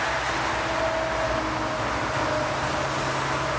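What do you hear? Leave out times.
Jet engines of an Airbus A380 landing and rolling out on a wet runway: a steady, loud rushing noise with faint engine tones that drift slightly lower in places.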